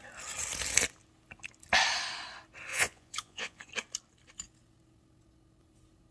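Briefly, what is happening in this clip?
Close-miked eating sounds: sips of udon broth from a wooden spoon and bites into pan-fried spicy mandu, with chewing and soft crunching in irregular bursts.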